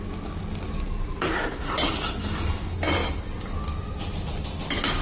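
Steel ladle stirring thick pumpkin soup in a metal pot, with soft sloshing and a few sharp knocks of the ladle against the pot.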